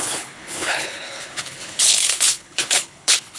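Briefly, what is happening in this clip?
Papier-mâché puppet arms with wire loops handled and turned over in the hands, crinkling and rustling with irregular sharp crackles.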